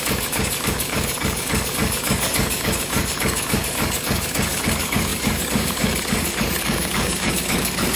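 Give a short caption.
CNC sheet-feed press line stamping 83 mm tin can ends, running with a rapid, steady stamping rhythm of metal impacts that doesn't let up, alongside the curling machine's mechanical running noise.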